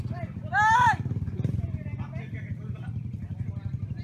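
A small trail motorcycle engine idling steadily, with a loud shout about a second in.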